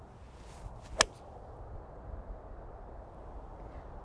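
An iron golf club swishes through the downswing and strikes the ball with a single sharp click about a second in. It is a clean, well-compressed strike that the golfer says felt great on the club face, with only a shallow divot taken.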